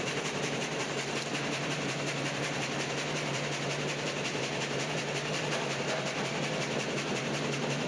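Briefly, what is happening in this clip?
Drozdowski WRP-58 vertical frame gang saw running and sawing a thick block of timber into boards.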